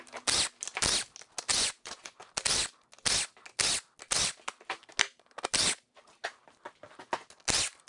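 Cordless impact driver hammering in many short bursts, two or three a second, as it loosens bolts on top of an engine.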